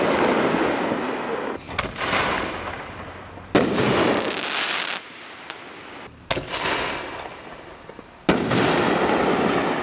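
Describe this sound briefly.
Mad Ox Pro Ox 60-gram artillery shells fired one after another from a mortar tube.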